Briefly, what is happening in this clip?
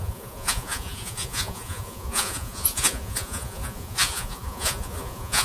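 White slime being squeezed and kneaded by hand, giving faint, irregular sticky clicks and pops as it is pressed and pulled apart. A faint steady tone runs underneath.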